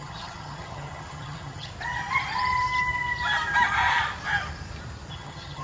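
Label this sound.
rooster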